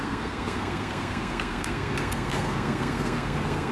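Steady low background rumble, with a few faint light clicks about halfway through as a small Phillips screwdriver is set into the screws of a tablet's metal back case.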